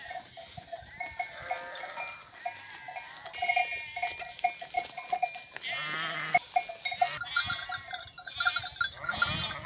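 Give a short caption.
Metal neck bells on grazing sheep clanking irregularly, with sheep bleating a few times.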